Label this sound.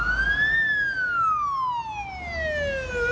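fire engine siren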